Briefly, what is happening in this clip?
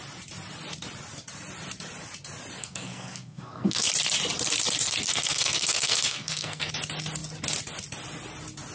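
Aerosol can of black spray paint sprayed in separate hissing bursts.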